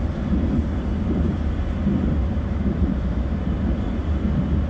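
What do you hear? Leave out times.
Steady low rumble of road and engine noise heard from inside a moving car's cabin.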